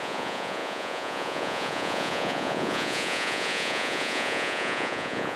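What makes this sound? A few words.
sea waves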